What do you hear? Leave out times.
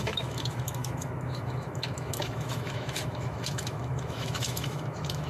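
Plastic wiring-harness connectors being handled and pushed onto the ignition-coil plugs of an LS engine, giving scattered small clicks and rustles over a steady low hum.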